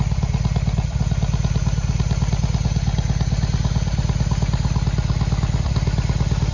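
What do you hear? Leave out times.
BMW R18's big boxer twin idling steadily through a custom exhaust built to bring out the bass, with a deep, even pulse.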